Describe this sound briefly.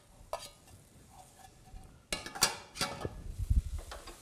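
Diced pumpkin frying in oil in a frying pan, stirred with a wooden spatula.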